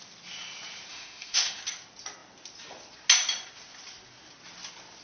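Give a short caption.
Clicks and knocks of camera gear being handled.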